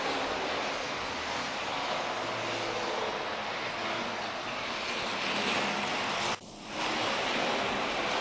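Electric model train running on its track, a steady whirring rumble of wheels on rails with a faint motor hum. The sound cuts out abruptly about six seconds in and swells back within half a second.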